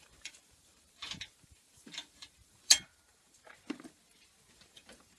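A series of irregular clicks and crunches, about one a second, the loudest a sharp click about two and a half seconds in.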